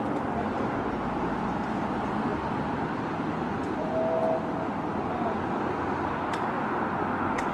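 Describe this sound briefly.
Ffestiniog Railway narrow-gauge steam locomotive running slowly in, a steady hiss of steam and running noise.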